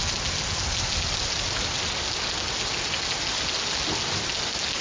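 Heavy rain falling steadily: an even hiss of rain on surfaces with fine drop patter.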